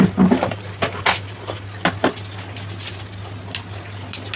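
Pot of water heating on the stove: scattered sharp ticks and small pops over a steady low hum.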